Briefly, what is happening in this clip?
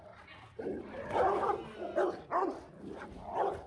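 Two Rottweilers barking at each other in threat, deep barks fired in rapid volleys with brief lulls between them.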